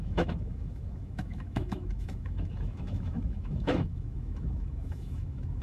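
Low steady rumble of an almost 20-year-old Honda's engine and tyres, heard from inside the cabin while driving on snow-covered streets, with a few short knocks, the loudest about four seconds in.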